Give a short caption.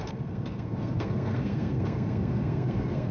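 Steady low hum of an airliner cabin's air-conditioning and ventilation.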